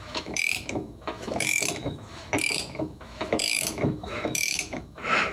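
Ratchet wrench clicking in short, high-pitched rasps about once a second, six times, as its handle is swung back on each stroke. It is turning a Yanmar two-cylinder diesel's crankshaft over by hand to find top dead centre on the compression stroke.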